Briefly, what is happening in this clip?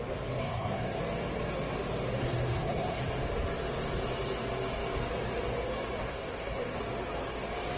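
Handheld hair dryer blowing steadily while blow-drying long hair, its tone wavering slightly.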